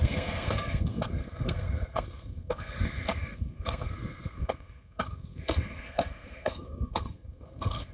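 Iron hoe blade striking and scraping hard, dried clay ridges in a dirt track. The sharp chops come irregularly, about two a second, with one louder strike past the middle.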